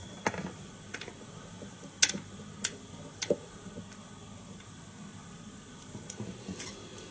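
A few small, sharp clicks and taps from hands working at a fly-tying vise and its tools, the loudest two close together about two and a half seconds in.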